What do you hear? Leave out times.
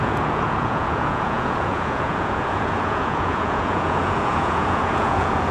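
Steady, even roar of road traffic and airport ground noise.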